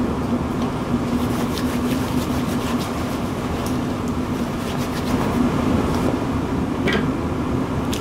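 Hands rubbing together, working in alcohol hand sanitizer with a faint squishing, over a steady low room hum. Near the end come a few light clicks as a resin Ferris-wheel clock is lifted from among others on a metal tray.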